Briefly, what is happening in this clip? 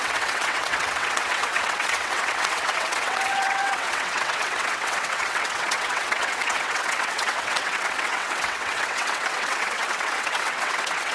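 Large concert audience and orchestra members applauding steadily, a dense even clapping that holds at the same level throughout.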